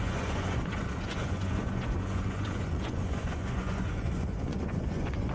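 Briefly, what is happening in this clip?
A four-wheel-drive vehicle's engine running steadily as it drives, with wind noise on the microphone.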